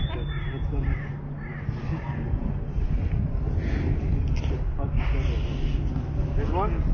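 A man's voice exclaiming, then other voices, with a few harsh bird calls like crows cawing and a steady low hum.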